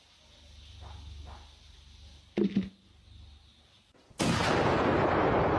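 A firecracker lit under an upturned plastic plant pot goes off: a sudden loud blast about three-quarters of the way in that carries on as a long, loud noise, slowly dulling. Before it there are only a few small clicks and a short knock.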